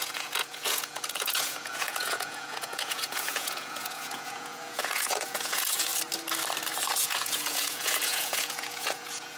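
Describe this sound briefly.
Cardboard box and plastic packing being handled while a printer is unboxed: tape pulled off, flaps opened, irregular rustles, scrapes and knocks, with a few louder scraping stretches.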